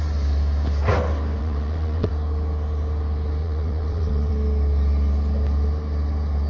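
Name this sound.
excavator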